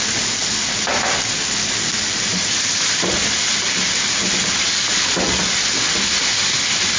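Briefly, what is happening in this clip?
Chicken hearts sizzling in oil in a frying pan as they are stirred with a wooden spoon, with a steady frying hiss and a few sharp knocks of the spoon against the pan.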